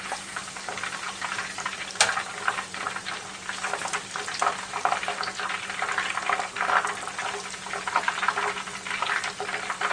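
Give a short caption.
Marinated chicken pieces (karaage) deep-frying in a pot of hot oil.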